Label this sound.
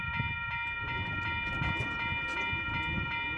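train horn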